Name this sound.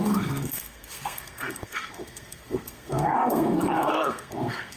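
dog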